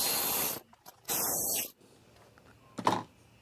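Two short bursts of hiss, each about half a second long and a second apart, then a single short knock a little after two and a half seconds in.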